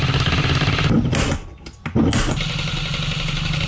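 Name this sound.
power drill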